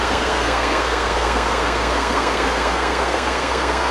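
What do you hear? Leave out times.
A swift-flowing stream, its water rushing steadily over rocks.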